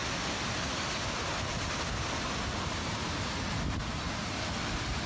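Wide stepped waterfall, creek water pouring over limestone ledges: a steady rush of falling water. Low thumps about two and four seconds in, from wind buffeting the microphone.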